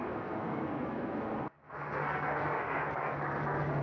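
Steady noisy ambience of a crowded room. Just before two seconds in, an edit briefly cuts the sound. After it the ambience comes back louder, with a steady low hum.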